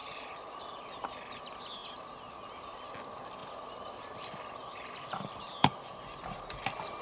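Small birds chirping and twittering in many short calls over a steady faint high whine, with a few sharp cracks, the loudest about six seconds in, as a spotted hyena gnaws an elephant bone.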